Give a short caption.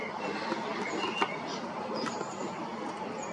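Short, faint bird chirps, scattered irregularly over a steady background hiss, with a few sharp clicks.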